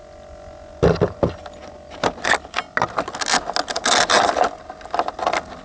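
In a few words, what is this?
handling noise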